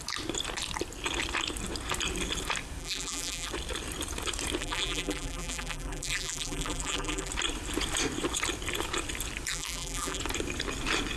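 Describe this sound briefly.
Close-miked eating of crab meat in Alfredo sauce: wet chewing and lip-smacking with many short, sharp clicks.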